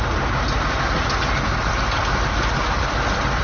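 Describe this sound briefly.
Fishing boat under way: a steady low engine rumble mixed with wind and water rushing along the hull, with a few faint clicks.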